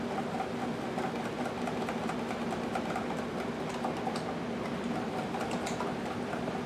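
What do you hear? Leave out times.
Steady hum of an electric fan under light, scattered clicks and taps of kitchen utensils being handled.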